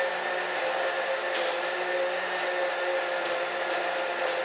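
Personal push-down blender's motor running steadily at full speed, its cup held pressed onto the base to keep it spinning, blending a peanut butter shake.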